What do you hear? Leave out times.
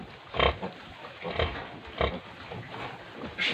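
Sow grunting while she nurses her newborn litter.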